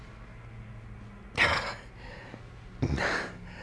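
An injured man breathing out hard twice, about a second and a half apart, strained as if in pain, over a faint low hum.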